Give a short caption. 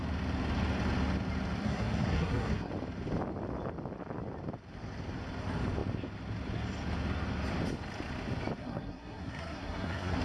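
Forklift engine running as the forklift moves about close by, rising and falling in level, with a few sharp clanks later on.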